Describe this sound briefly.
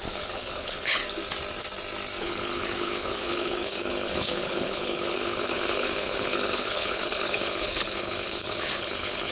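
Pet drinking fountain's water trickling steadily, with a ferret splashing in it.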